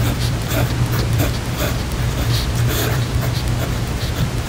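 Pilot Varsity disposable fountain pen's medium stainless-steel nib writing on notepad paper: faint, irregular scratching strokes over a low steady hum.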